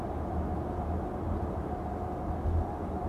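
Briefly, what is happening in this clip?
Steady low rumble of tyres and road noise heard inside the cabin of a Mercedes-Benz EQC electric SUV driving on the road.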